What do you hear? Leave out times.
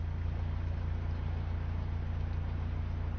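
Narrowboat's engine running steadily under way, a low even drone.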